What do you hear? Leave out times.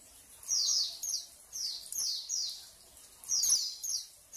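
Female white-eye (pleci) calling.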